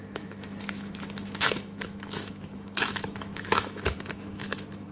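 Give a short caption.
A Pokémon card booster pack wrapper crinkling and tearing as it is opened by hand.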